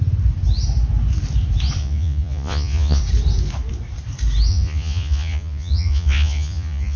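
A bird calling over and over, a short high chirp that slides down in pitch about once a second, with a few light clicks and a steady low rumble underneath.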